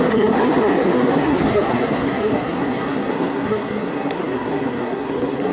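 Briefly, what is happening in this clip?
Koleje Śląskie SN83 diesel railbus approaching with its wheels clicking over rail joints and points.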